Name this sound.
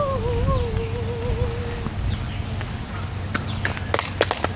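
singing, applause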